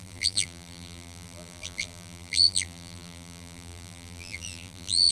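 Shepherd's whistle commands to a working sheepdog: about five short, clear whistles, some sliding up, holding and dropping back in pitch, with a faint rising trill between them.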